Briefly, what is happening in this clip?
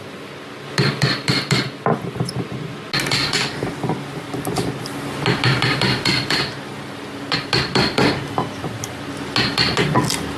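Wooden mallet striking a chisel that chops into a wooden post.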